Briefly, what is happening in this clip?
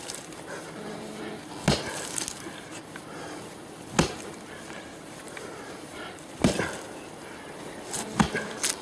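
An axe chopping down into a root buried in a dirt track.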